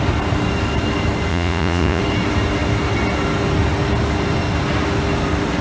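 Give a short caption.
ATC CNC router's spindle routing a door panel: a steady machine drone with a couple of constant hum tones, with the bag-type dust collector's blower running alongside.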